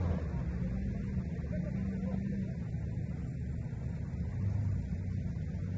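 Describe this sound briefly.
Off-road 4x4 vehicle's engine running with a steady low drone at an even level.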